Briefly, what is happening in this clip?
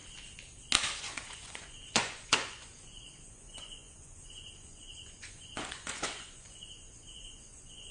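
Rustling and knocking of plastic-wrapped packets being handled and set down on a cardboard sheet, in short irregular bursts.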